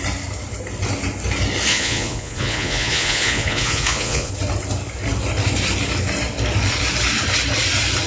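Fine sand pouring from a plastic bag into a glass terrarium bowl and being spread with a plastic-gloved hand: a rustling, trickling hiss that comes and goes, over a low steady hum.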